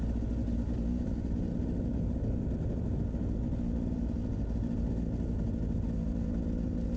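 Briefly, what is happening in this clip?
Off-road vehicle engine running at a fairly steady speed under a constant low rumble.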